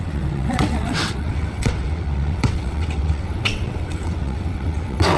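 Basketball being dribbled on a hard outdoor court: sharp single bounces about once a second, followed by a short burst of noise near the end.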